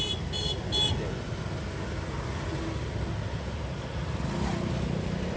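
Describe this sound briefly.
Steady rumble of passing road traffic.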